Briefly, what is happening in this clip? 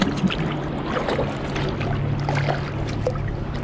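Kayak paddling: paddle strokes dipping and dripping, with water splashing and lapping against the hull of the Wilderness Pungo kayak.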